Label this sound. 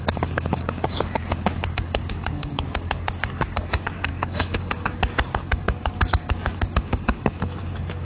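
head massage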